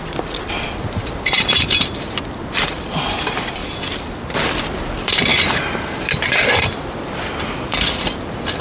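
A wooden spit and its forked stick supports being handled as a spitted whole turkey is set and adjusted over a fire pit. Several sharp knocks and clatters come with scraping handling noise in between, and the loudest knocks fall a little past the middle.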